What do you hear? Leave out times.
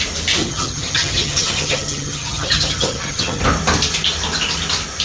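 A bathroom washbasin tap running while hands are washed under it, with water splashing into the basin.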